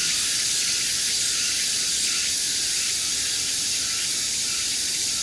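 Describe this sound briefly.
A steady high-pitched hiss with almost nothing in the low range, holding level throughout.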